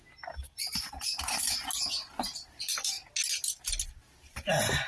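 Scattered small clicks, taps and light rattles from hands working on a steering wheel's horn pad and its parts, with a louder knock near the end.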